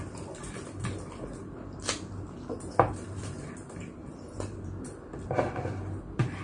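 Close-up chewing of lechon pata (pork knuckle), with scattered sharp clicks and crunches, over a faint steady low hum.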